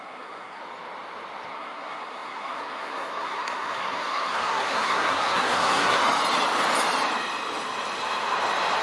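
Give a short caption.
PESA 620M diesel railbus passing by.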